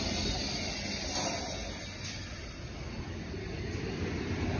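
Diesel engine of a Mercedes-Benz coach bus pulling past at close range, a steady low rumble. A brief high hiss sounds at the very start.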